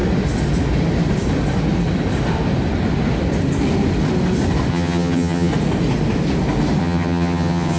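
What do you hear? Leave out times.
Freight train of covered hoppers and centerbeam flatcars rolling past steadily, the continuous sound of its wheels on the rails.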